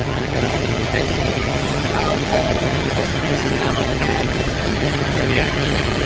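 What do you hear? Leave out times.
Busy city street at night: car and bus traffic running, with a low rumble and a steady hum, under the scattered chatter of passing pedestrians.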